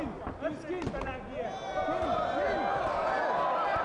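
Boxing crowd yelling, then cheering that swells into a steady roar from about halfway through. A few sharp smacks of gloved punches land about a second in.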